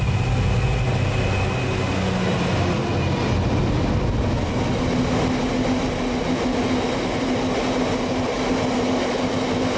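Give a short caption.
Class 66 diesel locomotive passing at the head of a long freight train of box wagons.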